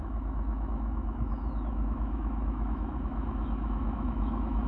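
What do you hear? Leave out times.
NSW TrainLink XPT diesel-electric passenger train approaching. The rumble of its leading power car's diesel engine and its wheels on the rails grows steadily louder as it nears.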